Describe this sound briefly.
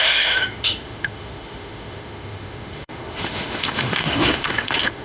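Stainless steel pot dipped into lake water, the water rushing in with a metallic ring.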